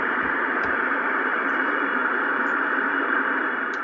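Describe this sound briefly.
Steady hiss of static from an Alba 40-channel CB base station's speaker, its squelch open with no station coming through on the channel.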